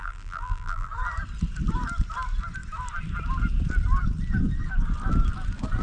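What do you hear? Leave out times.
A distant flock of birds chattering without pause, many short calls overlapping.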